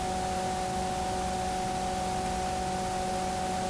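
Steady electrical hum with a few fixed overtones over a faint hiss: the background noise of the narration microphone, with no other sound.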